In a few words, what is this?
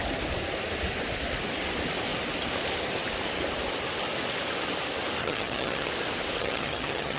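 stream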